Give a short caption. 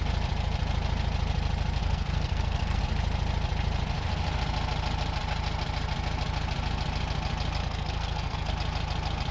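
The air-cooled flat-four engine of a freshly restored, zero-mile 1965 Volkswagen Beetle idling steadily.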